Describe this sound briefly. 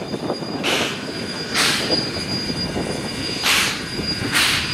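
Baldwin steam locomotive moving slowly under steam, giving four hissing exhaust chuffs in two pairs, over a low rumble and a thin steady high whine.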